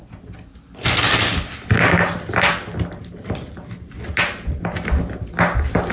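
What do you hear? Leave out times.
A tarot deck being shuffled by hand: cards slapping and sliding against each other in irregular bursts.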